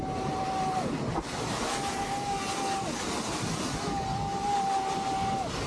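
Continuous rushing roar of wind on the microphone and a board scraping down loose volcanic ash at speed. A steady high tone of unclear source sounds three times, each for more than a second, with short gaps between.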